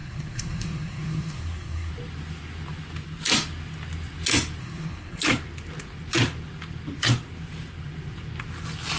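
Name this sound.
slime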